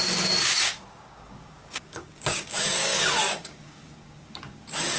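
Cordless drill/driver running in three bursts. The first, about a second long, drills into a hardwood runner; two shorter runs follow as screws are driven into it, and the motor's pitch sags during the middle one.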